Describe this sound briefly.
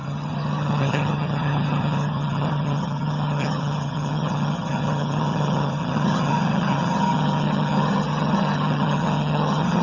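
Lawn mower engine fitted in a pickup truck, running steadily at a constant speed with a low hum.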